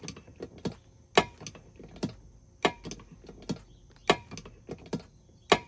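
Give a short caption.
Lever-action bucket pump on a 5-gallon pail being worked stroke after stroke, pumping Fluid Film undercoating through a hose into a sprayer bottle. It gives a sharp click on each stroke, repeating steadily.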